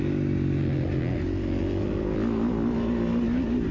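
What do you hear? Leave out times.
KTM 450 XC-F four-stroke single-cylinder dirt bike engine running at race pace, its pitch rising and falling as the throttle is worked over the track.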